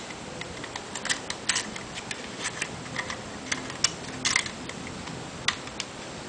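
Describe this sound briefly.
Irregular plastic clicks and taps from a white universal travel plug adapter handled by hand, its round European pins and lock slider being worked.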